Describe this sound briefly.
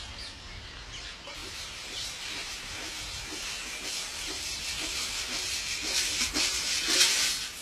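A large flock of wild parrots calling at once.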